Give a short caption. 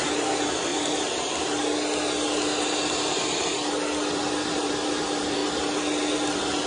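Hand-held hair dryer running steadily.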